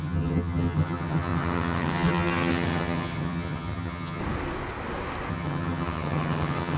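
Wind buffeting the microphone of a camera riding on a moving bicycle, with uneven low rumbling gusts. A rushing noise swells and fades about one and a half to two and a half seconds in.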